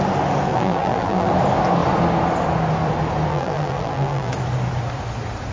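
A motor vehicle engine running steadily, its low hum slowly falling in pitch and easing off a little in the last couple of seconds.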